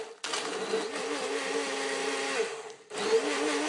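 Hamilton Beach personal blender running, chopping ice cubes into a shake. It cuts out briefly about half a second in and again near three seconds in, starting again each time, and its pitch wavers after each restart.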